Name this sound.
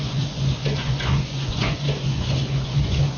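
cheese grater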